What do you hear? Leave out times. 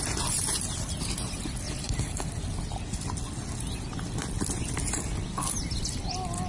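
Footsteps and rustling through dry grass and brush, coming in irregular crackly bursts over a steady low rumble.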